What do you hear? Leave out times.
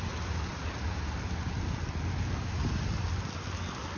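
Steady outdoor ambience.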